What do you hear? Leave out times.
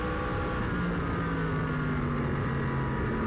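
Tour-type modified race car's V8 engine at racing speed, heard from inside the cockpit.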